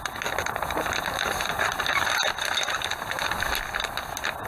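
Clear plastic bag of model-kit sprues crinkling as it is handled and turned over in the hands, a dense run of small crackles and clicks.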